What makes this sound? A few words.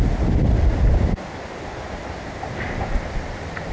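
wind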